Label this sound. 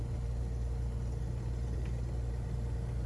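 aircraft engine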